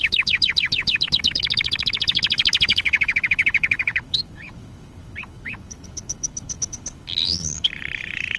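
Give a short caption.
Domestic canary singing.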